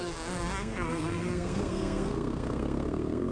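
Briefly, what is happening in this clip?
Motocross bike engine heard from on board while riding a dirt track, revving up and dropping back again and again as the rider goes through the gears and on and off the throttle.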